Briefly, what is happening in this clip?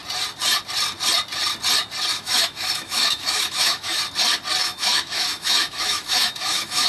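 TrailBlazer 24-inch takedown buck saw cutting through a 10-inch log.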